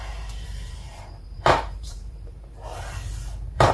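Bone folder drawn along the groove of a paper scoring board, scoring a fold line into scrapbook paper: two soft rubbing strokes. Two sharp clicks sound over them, one about one and a half seconds in and one near the end.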